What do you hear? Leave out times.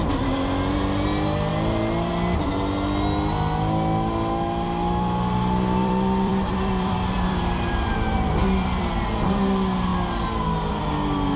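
Porsche 911 GT3 Cup race car's flat-six engine heard from inside the cockpit at speed, climbing through the gears in several rising steps.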